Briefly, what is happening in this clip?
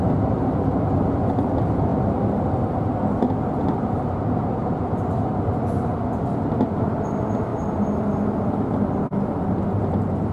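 Route bus engine and road noise heard from inside the passenger cabin while the bus drives, a steady low hum and rumble.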